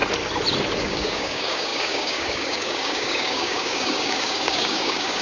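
Swimming-pool water trickling and running steadily, an even rushing sound with no pauses.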